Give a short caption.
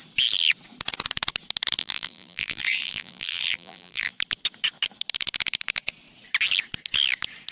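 Recorded swiftlet calls.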